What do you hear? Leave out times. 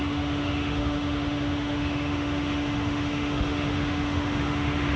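Outdoor ambience while a Federal Signal 2001-SRN siren turns without sounding on a silent test: no siren wail.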